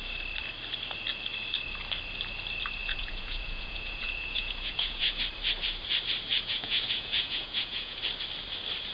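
Steady high trilling of night insects such as crickets or bush crickets. From about halfway through, a fast run of short ticks, about five a second, joins the trill, with scattered faint ticks and rustles before it.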